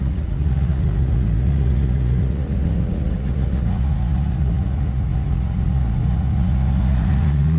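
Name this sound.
motorcycle engine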